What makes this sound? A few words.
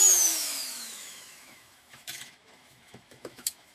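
power tool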